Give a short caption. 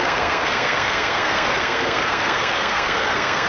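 Dense fireworks and firecrackers going off without a break, blending into a steady, loud wall of noise that pushes the camera's microphone to its limit.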